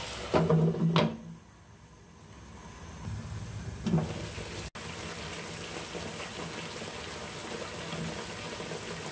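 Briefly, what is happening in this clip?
Pig lung pieces bubbling and sizzling in broth in a frying pan, a steady frying noise.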